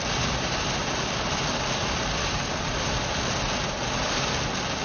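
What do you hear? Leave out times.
Heavy thunderstorm rain and high wind pounding a car, heard from inside the car: a steady, loud rush of rain with a low rumble of wind buffeting underneath.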